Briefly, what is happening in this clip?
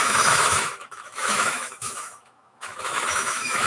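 Hand-cranked gold wire bingo cage being turned, the numbered balls tumbling and rattling against the wire in three spells with short breaks between them.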